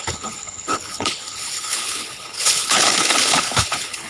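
Dry oil palm fronds and fibres rustling and snapping as a fruit bunch is tugged at by hand. A few sharp cracks are scattered through, with a louder burst of rustling about three seconds in.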